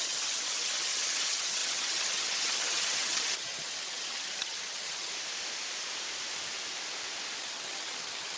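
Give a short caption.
Steady rush and splash of a waterfall's falling water.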